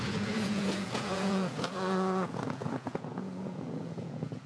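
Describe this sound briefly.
Rally car engine driven hard, its pitch climbing and dropping again and again through gear changes, lifts and braking.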